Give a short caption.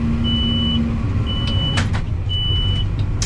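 A backhoe loader's diesel engine running steadily as the machine drives through snow.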